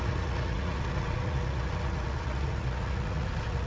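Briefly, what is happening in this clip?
Tractor engine running steadily while it pulls a middle buster plow through a potato row, with a faint steady whine over the engine's hum.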